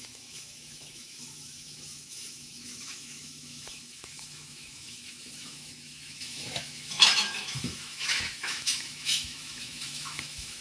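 Light clicks and knocks of small objects being handled and set down on a tabletop, in a cluster from about halfway in, the loudest a sharp knock near two-thirds of the way through, over a faint steady low hum.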